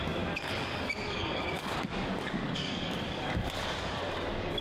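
Badminton play on several courts: sharp smacks of rackets hitting shuttlecocks, sneakers squeaking on the court mats, and a footfall thudding about three and a half seconds in.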